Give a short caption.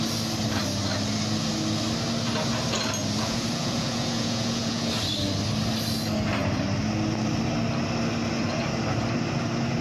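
Cummins diesel engine of a 21-tonne Haitui HE210 crawler excavator running steadily while the boom, arm and bucket are worked.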